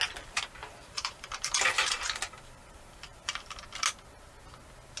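Scattered light clicks and rattles of a screwdriver and small parts being handled, with a denser scratchy cluster about one and a half seconds in.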